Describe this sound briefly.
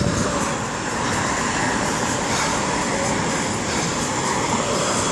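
Floodwater rushing and splashing across pavement, a steady loud rush.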